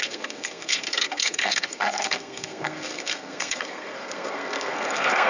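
Metal hand tools clinking and jangling as they are picked up and handled. From about four and a half seconds in, a steady rasping ratchet wrench takes over as a loose fuel line fitting on the Td5 diesel cylinder head is tightened.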